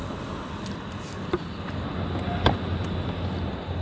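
A low, steady engine hum, with a single sharp knock about two and a half seconds in.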